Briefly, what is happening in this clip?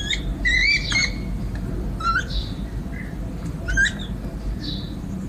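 Small birds chirping.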